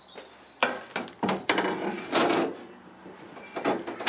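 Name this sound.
wheel rim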